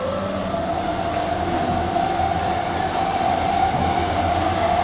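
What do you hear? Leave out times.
An OTIS Gen2 gearless elevator heard from inside the car as it travels upward, with a steady hum under a drive whine.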